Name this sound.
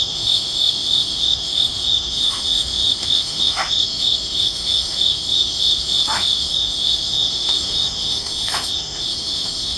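insects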